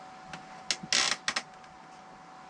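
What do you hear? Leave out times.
A short clatter of things being handled and set down.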